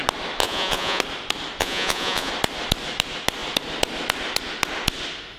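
A flat hardwood slapper striking a flat sheet of low-carbon steel laid on a lead-shot bag, in a steady run of sharp slaps about three a second that stops shortly before the end. The even, overlapping blows are stretching the panel to raise a shallow curve in it.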